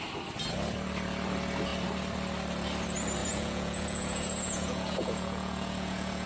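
An engine running steadily at constant speed, starting abruptly about half a second in, with a couple of light knocks near the end.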